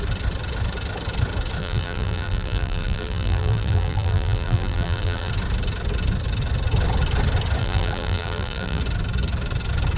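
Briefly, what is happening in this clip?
Fishing boat's engine running steadily at trolling speed, a constant low hum with a faint steady whine above it.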